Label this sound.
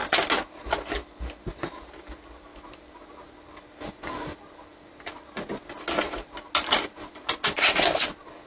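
plastic sheet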